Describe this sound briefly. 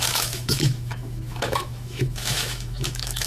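Clear plastic shrink wrap being torn off a trading-card box and crumpled, in scattered crackles; later, a foil card pack crinkling densely as it is handled and opened. A steady low hum runs underneath.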